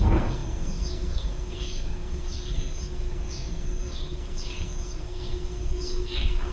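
Small birds chirping outdoors, short high calls repeating about once a second, each a level note then a falling one, over a steady low hum of background noise.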